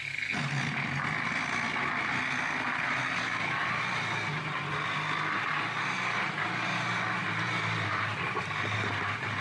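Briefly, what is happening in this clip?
Small battery motor of a nasal hair trimmer buzzing steadily as it drives a toy car's axle through a worm gear.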